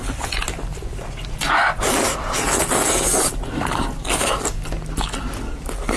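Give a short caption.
Close-miked biting and chewing of a large spiced pork chop: irregular wet clicks and short bursts of mouth and meat noise, over a steady low hum.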